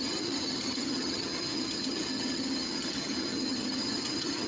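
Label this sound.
computer keyboard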